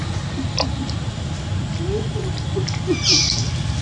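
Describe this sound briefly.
Short high-pitched animal calls, three in all.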